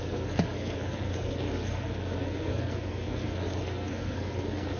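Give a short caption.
Steady rush of a fast-flowing river over riffles, an even wash of water noise with a low rumble beneath.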